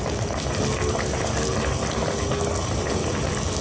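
Duck braising in coconut water in a pan, simmering on low heat with a faint, steady bubbling.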